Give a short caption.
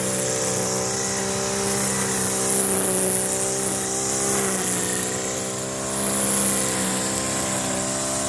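Shoulder-harness brush cutter's small petrol engine running at a steady high speed while its metal blade cuts lawn grass, the pitch holding nearly level with small dips.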